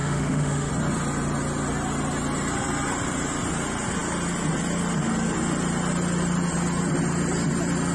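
A steady engine-like hum running without change, with people talking in the background.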